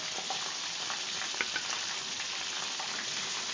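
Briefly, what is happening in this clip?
Stingray pieces frying in hot oil: a steady sizzle with a few faint clicks.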